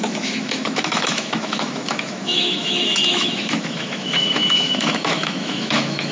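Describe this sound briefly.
Irregular clicks and taps of numbers being entered into a calculator on a computer.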